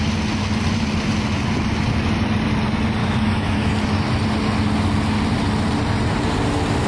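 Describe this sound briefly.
New Holland CX8080 combine harvester running steadily: a heavy engine drone with a broad, even machinery noise over it.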